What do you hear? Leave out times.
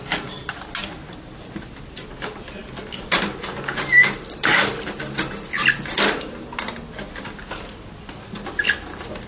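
Budgerigar in a wire cage: irregular scratchy clicks and rustles, with a few short chirps now and then.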